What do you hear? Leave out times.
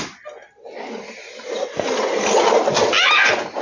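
A person's voice making wordless play noises and calls in bursts, with a few sharp knocks among them.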